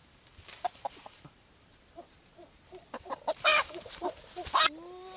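A rooster clucking, then giving two loud squawks as it is grabbed by hand, followed by a long drawn-out distress call that falls slowly in pitch.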